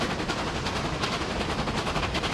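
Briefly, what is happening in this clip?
NSW 38 class Pacific steam locomotives working under steam, heard close up from the cab: a fast, even run of sharp exhaust beats mixed with running noise.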